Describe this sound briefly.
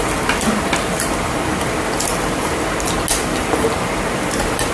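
Scattered light clicks and taps of barbecue skewers and food being handled against plates.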